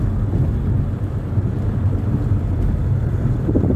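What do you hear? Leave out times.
Car driving, heard from inside the cabin.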